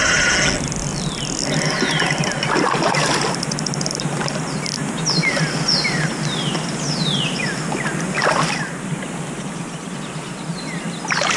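A bass hooked on a spinning rod and fought beside a kayak, with water splashing at the surface, loudest near the end as the fish thrashes. Birds whistle short falling notes again and again in the background.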